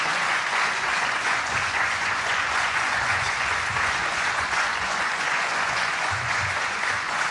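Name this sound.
applause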